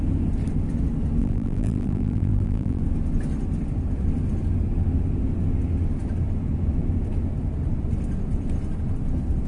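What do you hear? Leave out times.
Coach bus under way: a steady drone of engine and road noise that holds constant.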